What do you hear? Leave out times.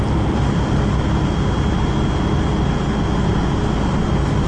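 Steady low mechanical hum and hiss with a thin high-pitched whine, and a couple of faint light ticks.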